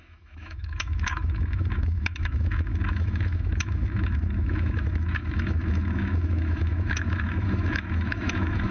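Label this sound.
wind noise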